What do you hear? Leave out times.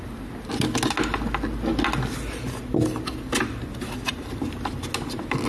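Scattered plastic clicks and knocks as a phone-holder cradle is handled and fitted on a motorcycle's navigation mount.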